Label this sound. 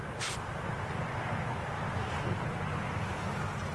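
paint spray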